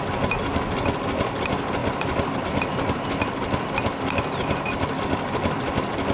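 A steady mechanical rumble with light clicks about twice a second and one sharper click about two-thirds of the way through.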